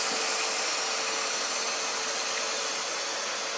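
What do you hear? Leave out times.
Class 43 HST power car's diesel engine as the High Speed Train comes past the platform. It grows louder to a peak as the power car goes by.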